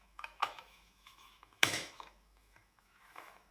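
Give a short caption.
Handling noises from a metal SteelBook case and its clear plastic disc tray: an irregular series of clicks and taps as a disc is pressed onto its hub and the case is shut, with a few sharper snaps among them.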